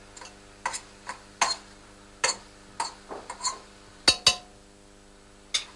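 A spoon clinking and scraping against a stainless steel pot while goat meat and onions are stirred as they brown: about ten light, uneven knocks, the loudest two close together a little past four seconds in.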